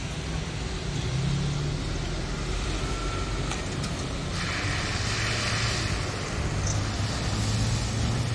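City street traffic: a motor vehicle's engine running close by under a steady hum, with a swell of tyre hiss about halfway through. It drops away just before the end.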